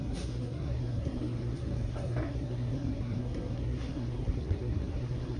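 A steady low hum fills the room. A few faint clicks and a short rustle about two seconds in come from hands handling masking tape on a trombone bell.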